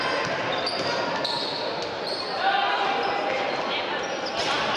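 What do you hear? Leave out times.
Sounds of an indoor basketball game: the ball bouncing on the court, short high sneaker squeaks, and players and spectators calling and shouting, all echoing in a large sports hall.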